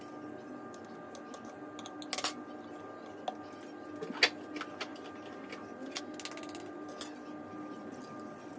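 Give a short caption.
Sparse sharp clicks and taps of kitchen utensils on a hard countertop.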